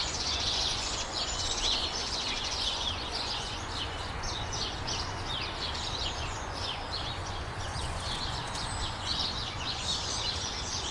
Coulby Newham, Middlesbrough, UK - Recording of Local Area
This is a recording of the area conducted over 15 minuets with a chnage of position every 5 this was done with a usb microphone